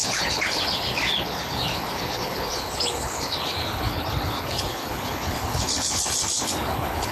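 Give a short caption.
Small garden birds twittering in repeated short, high-pitched bursts at a seed feeder, over steady background noise.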